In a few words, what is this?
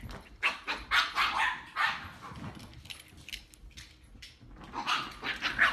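dog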